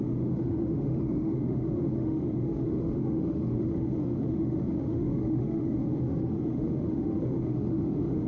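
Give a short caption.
Steady engine and airflow noise of a jet airliner in flight, heard inside the cabin: an even, unchanging drone.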